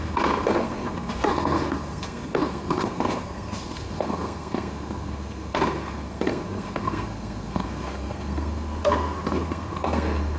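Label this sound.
tennis ball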